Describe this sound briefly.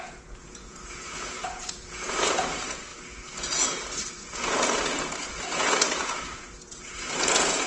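Dirt bike's rear wheel turned by hand in short pushes.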